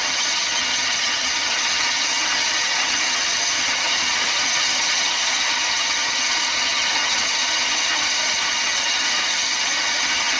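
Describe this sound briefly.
Narrow-gauge double Fairlie steam locomotive standing with steam hissing steadily.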